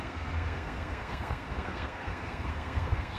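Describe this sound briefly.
Wind rumbling and buffeting on the microphone, in gusts, over a steady outdoor background hiss, with a few faint short ticks.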